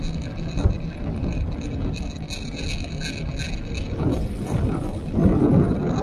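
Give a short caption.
Fat bike rolling along a wet tarmac path.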